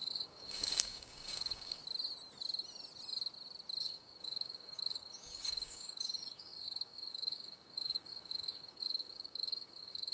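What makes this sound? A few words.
cricket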